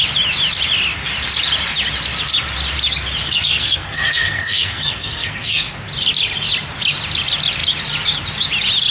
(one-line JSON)
{"title": "Russia, Severodvinsk - Sparrows in the city", "date": "2012-03-18 12:33:00", "description": "Sparrows in the city, spring.\nВоробьи в городе весной.", "latitude": "64.54", "longitude": "39.78", "altitude": "7", "timezone": "Europe/Moscow"}